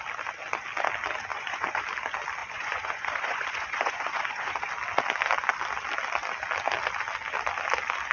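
Rain falling steadily, a dense crackle of many small drop impacts.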